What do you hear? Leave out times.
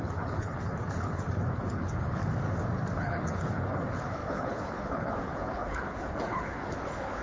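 Outdoor city ambience by a river: a steady rumble of traffic with indistinct voices mixed in.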